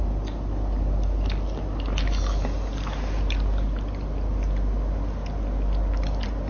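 Slurping and chewing Korean instant ramyun noodles: a slurp about two seconds in, then wet chewing with many small mouth clicks, over a steady low hum.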